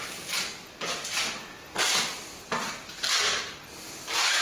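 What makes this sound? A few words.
plastering trowel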